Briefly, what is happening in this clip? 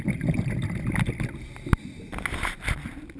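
Scuba diver breathing through a regulator underwater.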